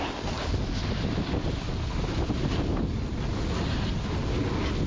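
Heavy wind buffeting the microphone of a camera carried by a moving snowboarder, over the steady scraping hiss of snowboard edges sliding on packed snow.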